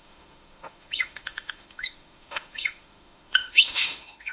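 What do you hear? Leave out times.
Budgerigars chirping and chattering: many sharp chirps mixed with quick runs of rapid repeated notes.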